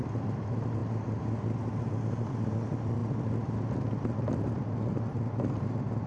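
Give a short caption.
Steady engine and road drone of a moving road vehicle heard from inside it, a constant low hum under even tyre and traffic noise, with no change in pace.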